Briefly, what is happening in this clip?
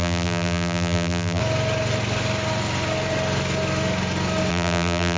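Home-built scale tank's 24 horsepower Honda GX670 V-twin engine running steadily while the tank drives on its hydraulic drive, with a steady whine held above the engine note.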